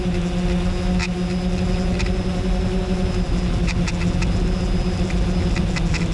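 Quadcopter's electric motors and propellers humming steadily, heard from the camera mounted on the craft, with wind rumble on the microphone and a few sharp ticks.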